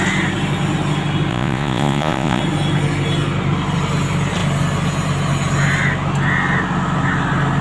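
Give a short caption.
JCB 3DX backhoe loader's diesel engine running steadily under load as the backhoe arm digs and dumps soil into a tipper truck, with a few sharp knocks from the bucket and falling earth.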